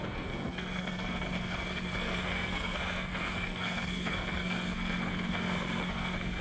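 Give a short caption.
Wind rushing over a helmet-mounted camera microphone while water skiing, under the steady drone of the tow boat's engine.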